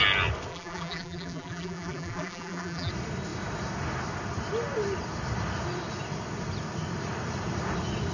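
Steady high-pitched chorus of insects in the evening savanna, with a brief louder noise in the first half-second.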